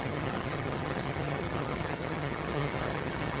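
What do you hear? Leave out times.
Merchant ship's engine room noise: diesel engines and machinery running as a loud, steady din with a deep hum underneath.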